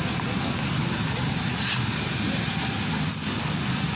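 Outdoor woodland ambience: a steady background hum of insects with a short, quickly rising bird chirp about three seconds in, and a brief hiss of noise a little before the middle.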